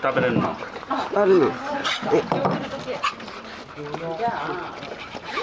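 People talking to a golden retriever, with the dog's own sounds under the voices as it noses at a cake in a ceramic bowl, and a few sharp clicks in the middle.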